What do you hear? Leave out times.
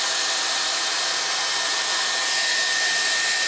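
Handheld hot-air blower running steadily, aimed at the plastic wheels of a postwar American Flyer freight car to heat them until the white film on them clears. Its even blowing noise shifts slightly as it is moved.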